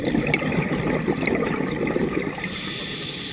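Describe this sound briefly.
Scuba diver breathing through a regulator underwater.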